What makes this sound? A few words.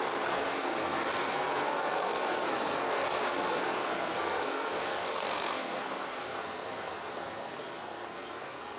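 helicopter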